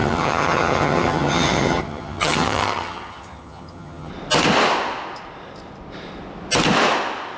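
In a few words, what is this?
pistol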